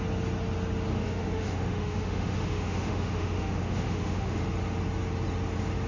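Steady drone of machinery running, with a constant hum tone and a low rumble and no change in level.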